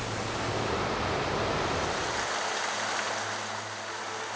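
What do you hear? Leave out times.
Waterfalls rushing.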